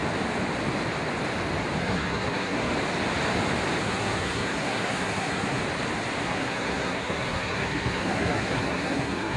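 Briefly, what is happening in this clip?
Ocean surf of 2–4 foot waves breaking and washing up a sandy beach: a steady rushing wash that swells and eases with the waves.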